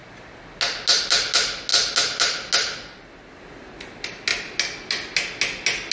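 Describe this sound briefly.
Small hammer tapping brass pins into the wooden head and lever of a cam clamp.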